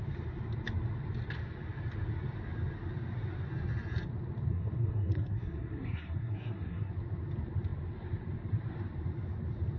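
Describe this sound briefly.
Inside a moving car's cabin.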